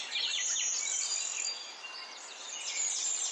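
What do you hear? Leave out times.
Birds chirping in quick repeated high trills that come and go.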